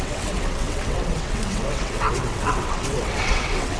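Outdoor ambience of indistinct, faint voices over a steady low rumble, with two short high chirps a little after two seconds in.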